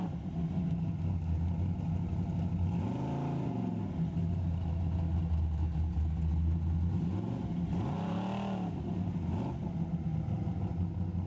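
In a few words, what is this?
van engine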